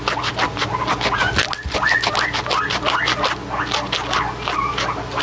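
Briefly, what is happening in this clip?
Guinea pig crunching on a raw carrot close to the microphone.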